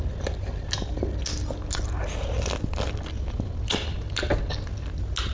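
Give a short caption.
Close-miked chewing and biting of a crisp, deep-fried kachori, with many sharp crunches scattered throughout.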